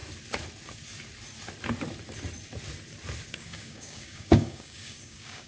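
Plastic scraper mashing and scraping damp, crumbly fish-bait mix against a plastic basin: irregular scrapes and soft clicks, with one louder knock a little before four and a half seconds in.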